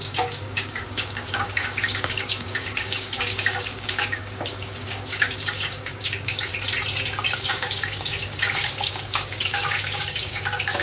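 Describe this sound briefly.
Hot oil sizzling and crackling around a pork leg deep-frying in an aluminium wok, with dense sharp pops and hot oil ladled over the meat.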